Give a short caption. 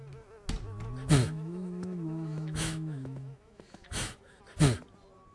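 A flying insect buzzing in a low drone that keeps shifting in pitch, broken by several sharp snaps.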